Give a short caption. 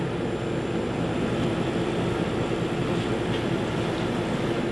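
Beverage-Air UR30GE mini fridge's compressor and condenser fan running, freshly charged with R134a through its suction line: a steady hum of a few low tones over a wash of fan noise.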